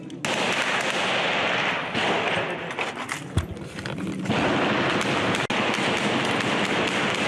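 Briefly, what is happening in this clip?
Heavy, close gunfire.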